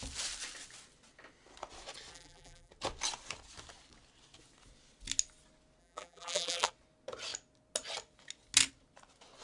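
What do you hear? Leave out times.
Cellophane shrink wrap being torn and crinkled off a sealed cardboard box of trading cards.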